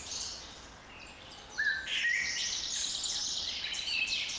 Pszczelnik Park, Siemianowice Śląskie, Polska - Morning birds
Birds in the park.
Tascam DR-100 (UNI mics)
Siemianowice Śląskie, Poland, 1 May 2019